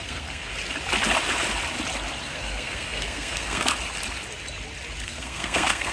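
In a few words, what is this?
waves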